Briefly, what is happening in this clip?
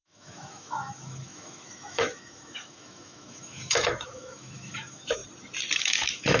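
Metal slotted skimmer clinking and scraping against a wok and bowl as boiled beans are lifted out to drain, in a series of separate knocks and clatters.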